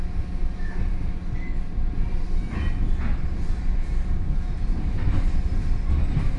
Dongshan Township, Yilan County - Local Train
from Luodong Station to Xinma Station, Zoom H4n+ Soundman OKM II